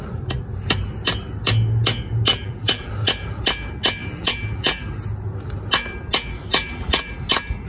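Steel hammer tapping a spiral screw extractor into a hole drilled in a broken Watts link stud on a rear axle housing, driving it in to bite before it is turned out. About twenty sharp metallic blows at an even pace of about two and a half a second, each ringing briefly.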